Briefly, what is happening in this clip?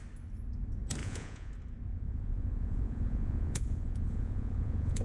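AR-7 survival rifle firing .22 Long Rifle rounds.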